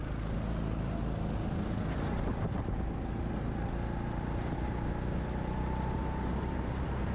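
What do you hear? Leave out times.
Racing kart's motor running hard at speed, heard from onboard the kart, its pitch rising and falling through the lap.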